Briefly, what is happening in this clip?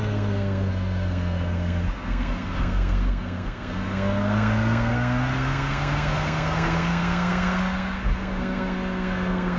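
Mazda RX-8's naturally aspirated twin-rotor Renesis engine and exhaust running under load, its note rising and falling with the revs through the bends.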